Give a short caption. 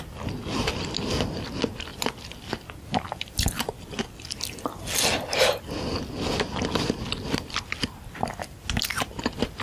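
Mouth sounds of biting into and chewing slices of white-fleshed dragon fruit topped with whipped cream: irregular sharp bites and wet chewing.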